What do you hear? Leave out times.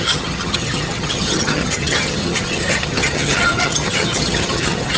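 Manure spreader's mechanism running: a steady low rumble with rapid, irregular clicking and rattling.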